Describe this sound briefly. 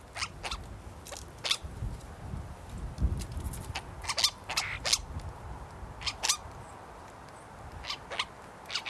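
A common starling pecking at a suet ball in a wire-cage feeder: irregular sharp taps of its beak, often in short clusters.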